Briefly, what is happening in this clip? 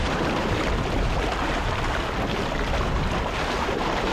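Wind buffeting the microphone over water rushing and splashing along the hull of a small sailing dinghy under way in a strong breeze, the wind rising and easing in gusts.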